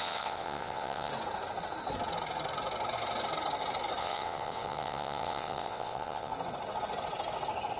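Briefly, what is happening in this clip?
Sound-fitted O gauge model of a Class 20 diesel locomotive playing its diesel engine sound through the model's speaker as it runs slowly.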